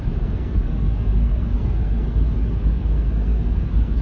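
Car cabin noise while driving through a road tunnel: a steady low rumble of engine and tyres on a wet road.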